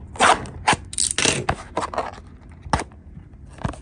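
Trading card pack packaging being torn open by hand: a run of short, irregular rasps and scrapes, the loudest about half a second in, with a sharp click about three seconds in. The packaging is stubborn to open.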